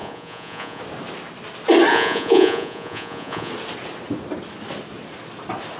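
A person coughing twice in quick succession, about two seconds in, the coughs about half a second apart.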